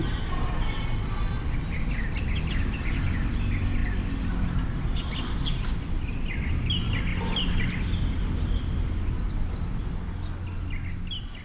金峰鄉介達國小, 台東縣 - birds sound
birds sound, Sports field in school
Jinfeng Township, 東64鄉道, 14 March 2018, ~15:00